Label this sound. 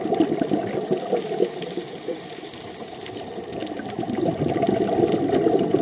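scuba bubbles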